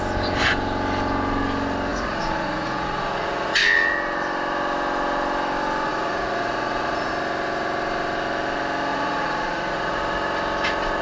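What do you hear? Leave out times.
Air compressor running steadily and noisily while it builds pressure.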